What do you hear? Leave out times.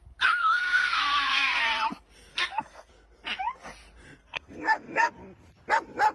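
A Boston Terrier gives three long, wavering, high-pitched cries. After a short pause, German shepherds bark in quick runs of short, sharp barks.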